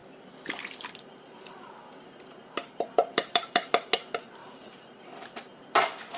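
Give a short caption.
Canned diced tomatoes being emptied into a slow cooker, with wet plops of tomato and juice.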